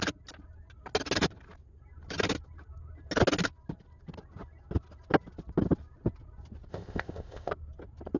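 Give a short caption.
Workshop assembly sounds: wooden frame parts and tools knocking, clattering and scraping as table frames are put together.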